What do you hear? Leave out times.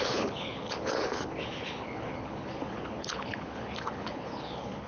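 Close-miked eating sounds.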